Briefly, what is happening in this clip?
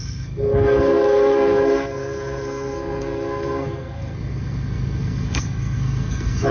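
Diesel locomotive air horn sounding.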